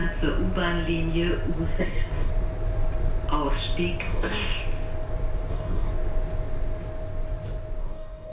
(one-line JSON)
{"title": "Berlin: U1 Hallesches Tor - Subway Ride", "date": "2001-05-20 13:33:00", "latitude": "52.50", "longitude": "13.39", "altitude": "32", "timezone": "WET"}